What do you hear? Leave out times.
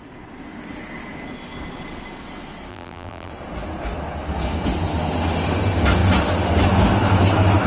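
Stadler Citylink tram-train passing close by.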